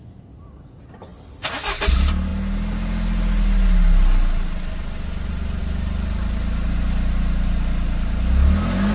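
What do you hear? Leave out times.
Exhaust of a Suzuki Wagon R Stingray Turbo (MH34S) through its stock muffler, a 660 cc three-cylinder turbo engine. After a sharp click.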